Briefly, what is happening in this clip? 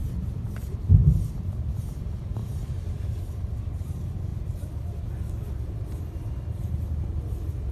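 Domestic cat purring, a steady low rumble.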